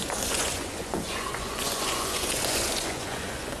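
Liquid nitrogen splashed onto a hard floor, hissing faintly as it boils off into gas.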